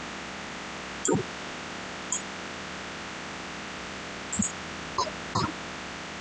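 Computer mouse clicking, about six short single clicks scattered irregularly over faint background hiss.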